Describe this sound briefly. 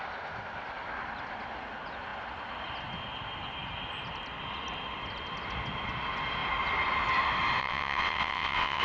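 Distant Class 31 diesel locomotive hauling a test train, a low rumble with wind on the microphone.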